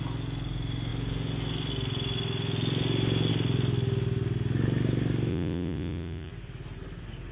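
Engine of a slow-moving road vehicle running close by, swelling over a few seconds and then fading, with a faint high squeal over the loudest part.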